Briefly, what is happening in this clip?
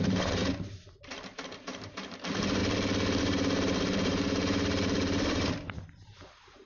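Jack industrial sewing machine stitching a folded shirt hem in short runs.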